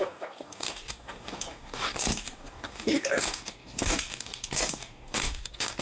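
Crosman 1077 CO2 air rifles firing side by side: a quick, uneven string of about ten sharp shots, starting just over half a second in.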